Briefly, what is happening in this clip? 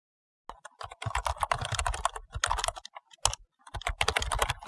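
Keyboard typing: a single click, a short silence.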